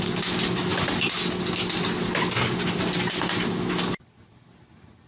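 A dog knocking over a wire baby gate: the gate rattles and clatters down onto a tiled floor, with repeated knocks and scuffs as the dog scrambles onto it, over a steady low hum. The sound cuts off abruptly about four seconds in.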